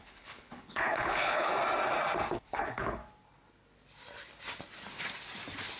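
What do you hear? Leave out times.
Frying pan handled on an electric hot plate: a few knocks.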